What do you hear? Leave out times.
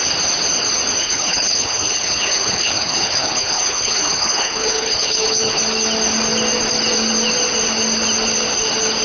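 Steady chorus of insects trilling in a high, finely pulsing drone over an even hiss of flowing river water.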